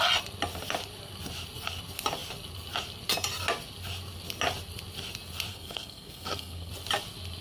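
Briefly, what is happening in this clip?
Metal spatula stirring and scraping sesame seeds around a pan, a steady scratchy hiss broken by frequent irregular clicks and taps of the spatula against the pan.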